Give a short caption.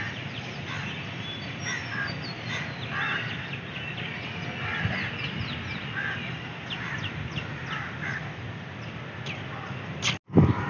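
Crows cawing, short calls repeated at irregular intervals, with smaller birds chirping higher up, over a steady low rumble.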